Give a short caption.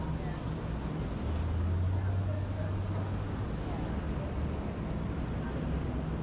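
City street traffic: a steady rumble of car engines and tyres.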